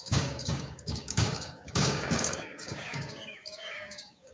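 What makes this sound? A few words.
budgerigar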